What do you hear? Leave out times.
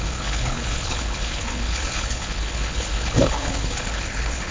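Pieces of meat sizzling steadily in a frying pan on a gas burner.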